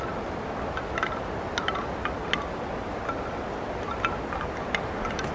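Bamboo wind chimes clacking together irregularly: about a dozen light, hollow knocks, scattered and uneven, each with a brief ringing tone.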